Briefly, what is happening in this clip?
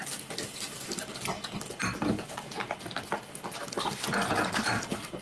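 Golden retriever eating at close range: wet chewing, smacking and licking.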